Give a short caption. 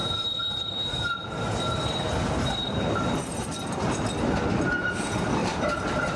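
Milan trams' steel wheels squealing on the tight curves of a street-track junction: a high, steady squeal at two pitches that comes and goes, over the rumble of the trams and the clack of wheels crossing the rail crossings.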